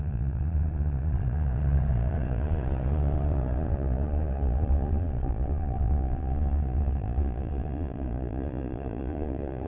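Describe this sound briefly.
Freight train passing close by.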